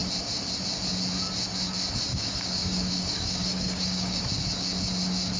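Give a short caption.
A steady, high-pitched chorus of cicadas singing in fine rapid pulses, over wind buffeting the microphone and a low hum that comes and goes.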